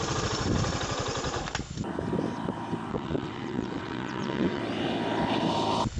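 Motorcycle engines running, mixed with wind noise on the microphone; the sound cuts abruptly to a different recording about a third of the way in and again near the end.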